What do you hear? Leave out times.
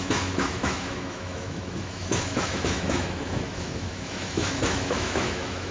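Freight train of open-top hopper cars rolling past close by.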